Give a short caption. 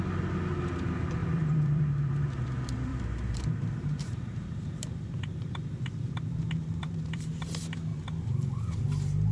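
BMW 335i's N54 twin-turbo inline-six heard from inside the cabin as the car is driven.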